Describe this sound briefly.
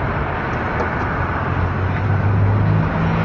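The twin Rolls-Royce BR710 turbofans of a Gulfstream G550 at taxi power.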